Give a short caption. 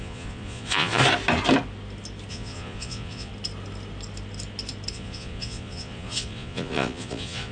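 A small chromed-steel C-clamp being handled and screwed onto pieces of cardboard and wood: scattered metal clinks and rattles in four short bursts, with wood knocking on the table.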